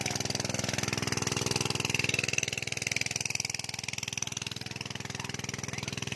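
An engine running steadily at an even speed, with a fast regular pulse.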